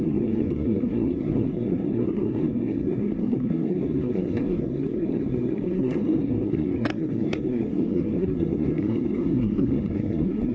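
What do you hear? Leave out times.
Wind rushing over the microphone of a camera mounted on a road bike ridden at racing speed, a steady low rush with tyre and road rumble, broken by scattered sharp clicks and knocks.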